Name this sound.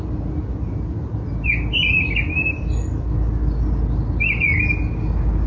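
bird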